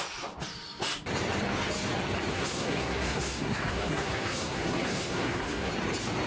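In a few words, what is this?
bamboo machine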